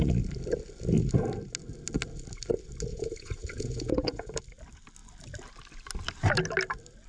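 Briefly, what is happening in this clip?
Seawater sloshing and gurgling in irregular, muffled surges, with a few sharper splashes.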